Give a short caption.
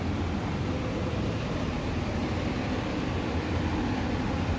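Steady whirring of a greenhouse air-circulation fan with a faint hum, heavy in the low end.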